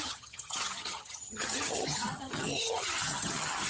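Water splashing in a hot spring pool, with people's voices in the background.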